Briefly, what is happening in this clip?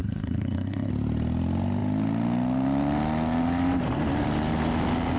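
BMW R nineT's air/oil-cooled boxer twin running under way.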